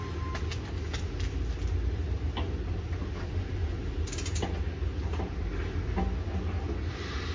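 Scattered light metallic clicks and clinks of bolts being turned in by hand on a steel mower deck, over a steady low hum.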